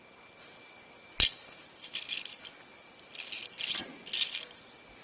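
Hot Wheels die-cast toy cars being handled: one sharp click about a second in, then two short runs of small clicks and rattles as the cars are moved about.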